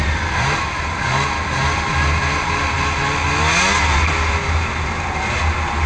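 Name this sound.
snowmobile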